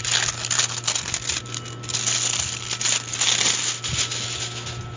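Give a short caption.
Plastic wrapping crinkling and rustling in irregular handled bursts as a photobook is unwrapped.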